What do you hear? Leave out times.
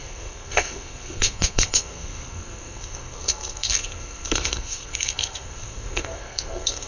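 A balut's eggshell being cracked and peeled by hand.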